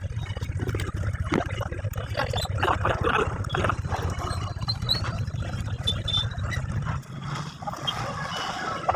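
A low steady rumble, with scattered light clicks and clinks of spoons on plastic plates as food is eaten; the rumble falls away about seven seconds in.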